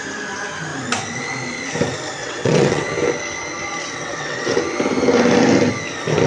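Electric hand mixer running, its beaters creaming margarine in a plastic bowl. There is a steady motor whine, and the churning swells louder several times.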